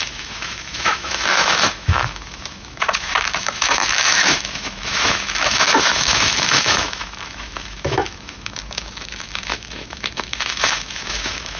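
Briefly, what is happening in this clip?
Packaging being unwrapped by hand.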